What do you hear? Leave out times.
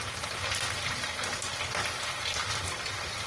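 Omena (small dried lake fish) and onions sizzling in oil in a frying pan on a gas stove, with a metal spatula scraping and tapping the pan as they are turned.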